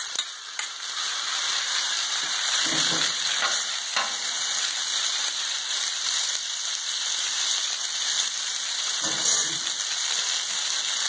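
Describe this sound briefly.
Cooked pasta frying in oil on a Blackstone flat-top griddle while it is stirred.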